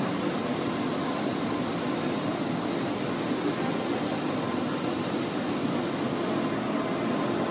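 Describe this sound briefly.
Steady rushing noise with a faint hum, machine-like, unchanging throughout.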